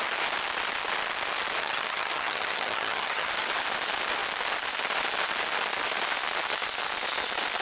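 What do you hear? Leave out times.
A beehive fireworks tower's main battery firing: thousands of bottle rockets launching and bursting at once, merging into one dense, unbroken crackle that holds steady with no pauses.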